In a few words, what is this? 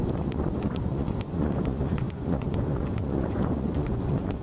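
wind noise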